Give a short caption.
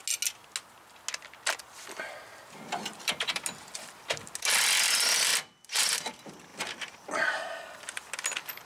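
Hand ratchet clicking and steel tools clinking while the front brake caliper bracket bolts are loosened.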